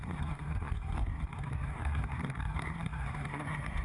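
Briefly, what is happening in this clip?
Rotax Max 125 cc two-stroke kart engine racing at full throttle. Its pitch climbs along the straights and drops as it slows for the corners, several times over.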